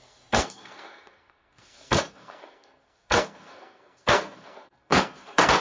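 A series of about seven shots from a 9mm semi-automatic pistol. Each crack is followed by a short echo. The shots come more than a second apart at first and quicken near the end.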